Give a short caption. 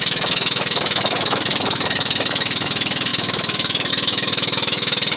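Engine of a motorized outrigger boat (bangka) running steadily at cruising speed, heard from on board, with a fast, even chug.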